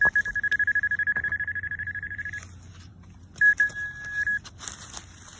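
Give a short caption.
Handheld metal-detector pinpointer beeping in the soil: a single high tone in short beeps that quicken into rapid pulses.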